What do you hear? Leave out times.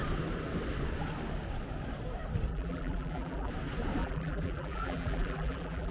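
Sea waves washing onto a beach, a steady surf, with wind rumbling on the microphone.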